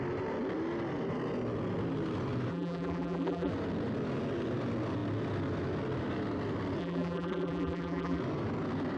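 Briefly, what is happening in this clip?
A pack of dirt-track race cars racing around the oval, loud throughout.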